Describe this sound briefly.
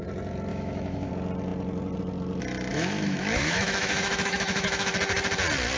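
Combustion engines running and revving, one after another with sudden changes between them. The pitch rises and falls with the throttle.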